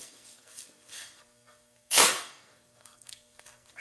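A homemade PVC air cannon, pumped by bicycle pump to 25 psi, fires once about two seconds in: one sharp, loud pop of released air that dies away quickly, launching a wad of paper.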